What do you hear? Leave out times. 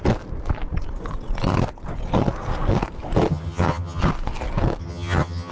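Pieces of ice being bitten and chewed close to a lapel microphone: loud, sharp, irregular crunches following one another in quick succession.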